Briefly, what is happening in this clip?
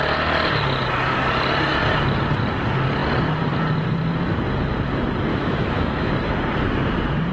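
Motorcycle engine running under way, its pitch stepping up and down several times as the bike speeds up and slows, over a steady rush of wind on the handlebar-mounted camera.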